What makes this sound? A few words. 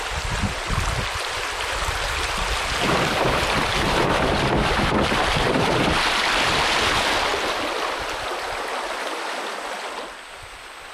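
river water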